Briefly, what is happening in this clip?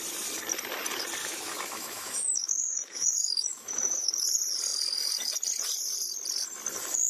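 Wood lathe motor running with a steady hum.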